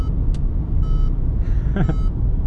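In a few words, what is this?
car warning chime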